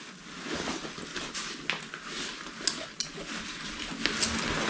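Nylon rucksack lid pocket being handled and unzipped: soft fabric rustling with a few small sharp clicks.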